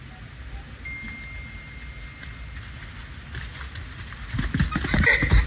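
Horse hooves thudding on soft, muddy paddock ground, starting about four and a half seconds in after a mostly quiet stretch, with one sharp, louder knock near the end.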